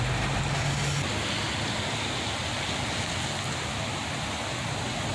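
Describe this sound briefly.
Steady outdoor background noise, a soft even hiss.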